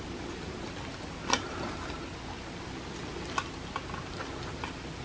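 A few faint, scattered clicks from fingers handling a circuit board while fitting a capacitor into it; the sharpest click comes about one and a half seconds in, with smaller ticks later.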